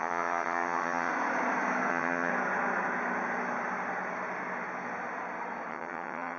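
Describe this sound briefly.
Boeing 747-400's four jet engines at taxi power as the airliner rolls slowly along the runway.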